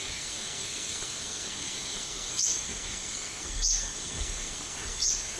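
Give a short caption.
Outdoor ambience: a steady, high-pitched insect drone.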